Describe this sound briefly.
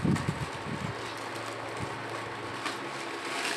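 Packaging being handled: a boxed device in a plastic bag is lifted out of its foam insert, with plastic crinkling and rustling and knocks and rubbing against the box.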